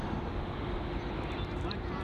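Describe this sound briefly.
Murmur of a large outdoor crowd with faint scattered voices, over a steady low rumbling noise and a few light clicks.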